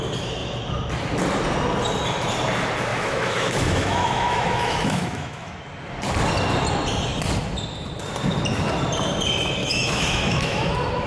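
Badminton play echoing in a large gym: sharp racket hits on shuttlecocks and short squeaks of shoes on the wooden court, over a murmur of voices.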